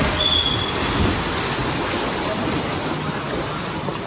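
Butterfly swimmers splashing through the water in a race, with spectators shouting and cheering, echoing in an indoor pool hall. A brief shrill high call cuts through about half a second in, and the splashing eases toward the end.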